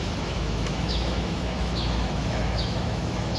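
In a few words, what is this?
bird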